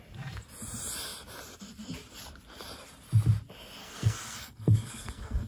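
French Bulldog breathing noisily with wheezes and snorts while hands rub its face and fur. Several short low thumps come from about halfway through.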